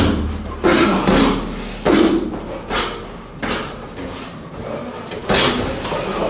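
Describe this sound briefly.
Boxing gloves landing punches during sparring: about eight sharp smacks at irregular intervals.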